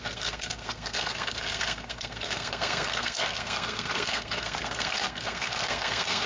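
Plastic packaging being torn open and handled: continuous crinkling and rustling with sharp crackles, loudest about five seconds in.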